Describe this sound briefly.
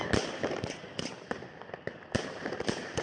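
Consumer fireworks battery firing.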